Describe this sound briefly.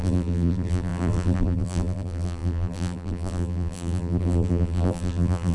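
Strong wind buffeting the microphone with a steady low rumble, and irregular crunching footsteps on hard snow.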